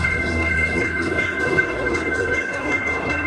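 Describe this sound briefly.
Coaster commuter train passing a grade crossing: the diesel locomotive's horn sounds repeated blasts, long and short, while the crossing signal rings steadily.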